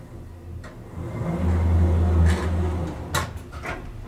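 Elevator machinery at work: a low motor hum that swells for about a second and a half and then fades, with sharp clicks and knocks of relays and doors, several close together near the end.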